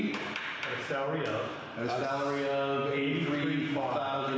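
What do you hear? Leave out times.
A voice speaking in drawn-out, chant-like syllables, with some long held tones.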